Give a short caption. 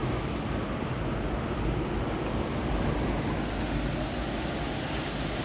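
Steady rushing of a creek's cascades, with no distinct events.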